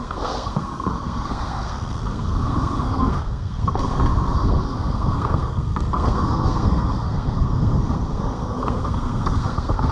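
Kona Process 134 full-suspension mountain bike descending dirt singletrack: knobby tyres rolling over dirt and roots, and the bike rattling and clattering over bumps. Wind rumbles on the camera microphone throughout.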